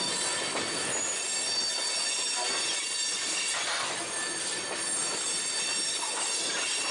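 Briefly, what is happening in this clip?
Loaded freight train of steel tank cars rolling past, its wheels squealing on the rails in several high, shifting tones that come and go over the steady rumble of the cars, with an occasional clack.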